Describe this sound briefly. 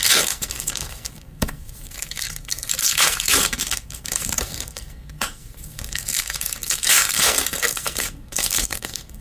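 Foil trading-card pack wrappers being torn open and crumpled by hand.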